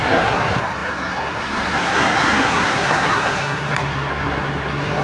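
A steady low engine hum sits under an even wash of noise, with one faint tick about four seconds in.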